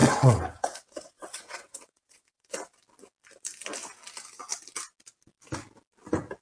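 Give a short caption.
Hands opening a cardboard hobby box of trading cards and handling the foil packs inside: irregular tearing, crinkling and rustling with short snaps.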